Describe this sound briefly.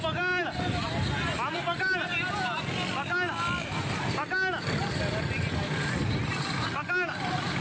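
Several motorcycle engines running at riding speed, with people shouting over them.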